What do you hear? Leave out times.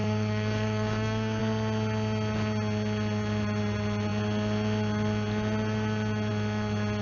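Model airplane's motor and propeller running at steady cruise throttle, heard from a camera mounted on the plane.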